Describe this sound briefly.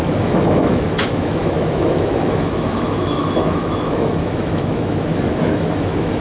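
Electric train running along the track, heard from inside the driver's cab.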